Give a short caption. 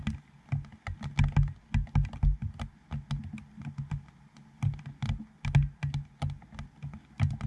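Raindrops striking the dome port on a GoPro Hero7 that points up into the rain: a dense, irregular patter of small taps and dull thuds.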